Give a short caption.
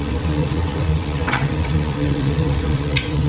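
Wooden spatula stirring meat and onion as they fry in a stainless steel pressure cooker pot, with a light sizzle and scattered sharp taps and scrapes of the spatula against the pot. A steady low hum runs underneath.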